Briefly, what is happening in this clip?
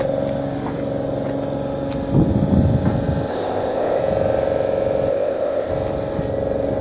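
Steady hum of a Great Northern Class 313 electric train standing at the platform, several tones held together.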